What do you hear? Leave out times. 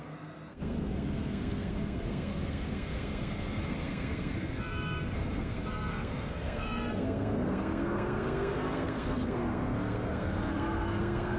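A 2006 Porsche 911's 3.6-litre flat-six and a stock 2007 Mustang GT's 4.6 V8 accelerating hard side by side at wide-open throttle, the engine note repeatedly rising in pitch and dropping back at each upshift. Three short beeps sound before each of the two runs.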